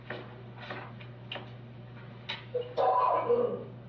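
Room noise from a courtroom feed: scattered light clicks and knocks over a steady low electrical hum, with a louder, longer sound about three seconds in.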